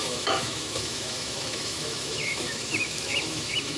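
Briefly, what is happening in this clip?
Sliced onions and garlic sizzling in hot oil in an aluminium pot, sautéing until the onions turn translucent.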